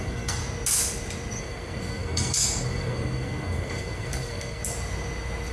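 Steady low hum of the workshop with a few short scrapes and clinks of metal hand tools being handled at a wax-working bench; the loudest comes a little before two and a half seconds in, another about half a second in.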